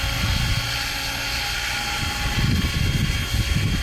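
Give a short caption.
Electric flybarless 3D RC helicopter (ALZRC N-Fury T7) in flight: the rotor blades whoosh in loud surges while the motor's whine glides up and down through hard manoeuvres.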